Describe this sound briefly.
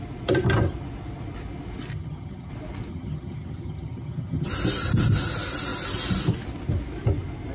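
Kitchen knife cutting through a raw squash and knocking against a wooden cutting board.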